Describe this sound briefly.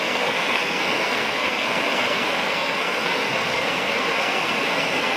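River rapids rushing over and around boulders: a steady, unbroken rush of white water.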